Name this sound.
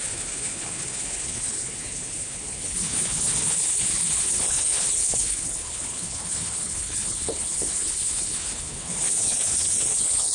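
pressure washer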